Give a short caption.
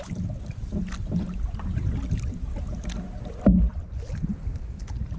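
Canoe paddling: paddle strokes in the water, with water washing and dripping along the hull, over a steady low rumble of wind on the microphone.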